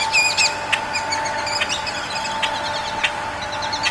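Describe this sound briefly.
Birds chirping and singing.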